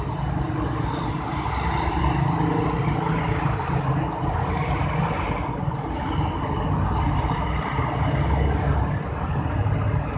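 Street traffic: cars and motorcycles driving past, a steady mix of engine rumble and tyre noise that swells and eases as vehicles go by.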